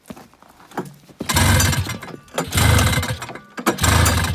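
Two-stroke twin engine of a 1976 Yamaha GS340 snowmobile being pull-started on choke after sitting all summer: three pulls, each about a second long, and the engine does not keep running.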